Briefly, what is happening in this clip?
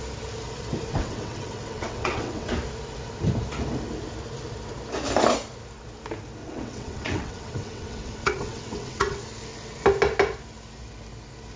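Biryani masala frying in a non-stick pan, stirred with a wooden spatula that clicks and knocks against the pan.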